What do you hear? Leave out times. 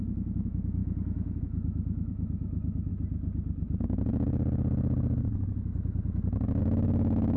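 Triumph Scrambler 1200 XC's parallel-twin engine running at low speed.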